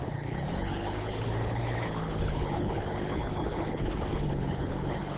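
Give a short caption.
A motor vehicle's engine running.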